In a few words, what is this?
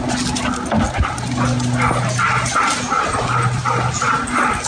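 dog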